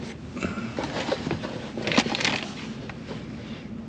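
Plastic interior console trim pieces being pulled off and handled, giving scattered clicks and rattling, loudest about two seconds in.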